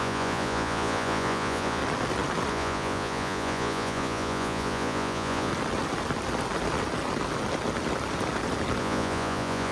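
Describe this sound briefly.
Heavy rain falling onto a flooded street and pavement, a steady, even hiss that doesn't let up.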